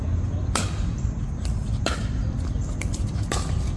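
Three sharp knocks, each with a brief ring, about a second and a half apart, over a steady low rumble.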